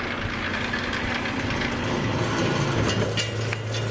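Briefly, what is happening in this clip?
LD-007 scrap wire stripping machine's 1.5 kW electric motor running as a 6-gauge cable is fed through its rollers and blade, slitting off the insulation.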